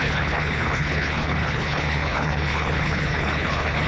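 Outdoor concert crowd murmuring between songs over a steady low hum.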